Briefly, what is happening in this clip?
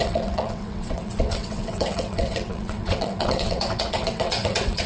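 A fork beating raw egg, grated Parmesan and black pepper into a thick carbonara sauce in a bowl: fast clicking of the fork against the bowl, with a couple of brief pauses.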